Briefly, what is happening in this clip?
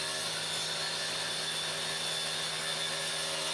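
Gas-powered cut-off saw with an abrasive disc cutting through a chain-link fence, running at full throttle with its pitch dipping now and then as the disc bites.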